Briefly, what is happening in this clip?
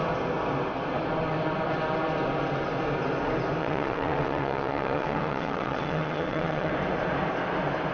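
Steady, dense ambient texture: a noise-like wash layered with faint sustained tones, played back as sound material for a slow ambient composition.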